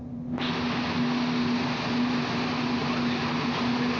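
Mini running on a rolling road dyno: a loud, steady mechanical noise with an even hum held throughout. The higher part of the noise cuts out briefly at the very start, then comes straight back.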